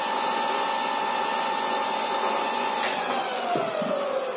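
24-volt, 250-watt brushed DC e-bike motor with a chain sprocket, running free with no load and giving off a steady whine. About three seconds in there is a click, and the motor coasts down, its whine falling steadily in pitch.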